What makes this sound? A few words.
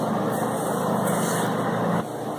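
room tone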